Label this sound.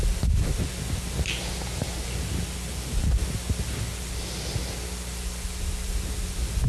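room noise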